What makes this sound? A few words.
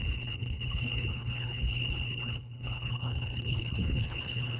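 insects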